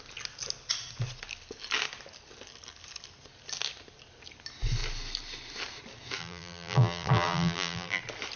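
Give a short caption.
Close-up eating sounds of stir-fried egg noodles with beef: chewing and mouth sounds with scattered light clicks of chopsticks.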